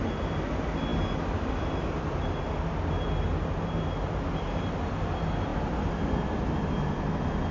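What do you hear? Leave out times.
Steady city traffic rumble heard from a high balcony above a busy road, with a faint high-pitched beep repeating in the background.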